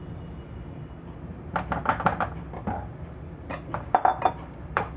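Round aluminium tin of dhokla batter knocked against a marble counter to level the batter: clusters of quick metallic clattering knocks, several a second, starting about one and a half seconds in.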